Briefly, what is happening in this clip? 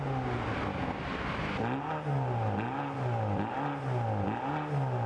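BMW 220i (F22) 2.0-litre turbocharged four-cylinder revved while standing still, heard at the tailpipes of a stainless-steel cat-back exhaust.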